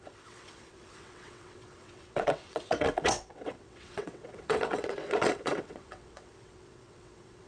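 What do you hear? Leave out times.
Plastic and metal parts of a vertical slow juicer clicking and clattering as they are fitted together: the strainer basket, bowl and hopper being set onto the base. Sharp clicks and knocks come in clusters.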